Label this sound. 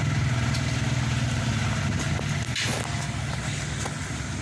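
motor vehicle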